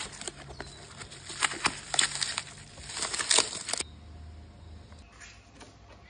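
Black plastic bag crinkling and cardboard and foam packaging being handled as a boxed replacement motorcycle battery is unwrapped, with many sharp crackles. The handling stops about four seconds in.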